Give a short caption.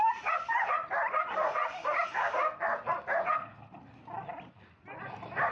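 Leashed dogs barking and yipping almost without pause while being worked on a bite sleeve in protection training.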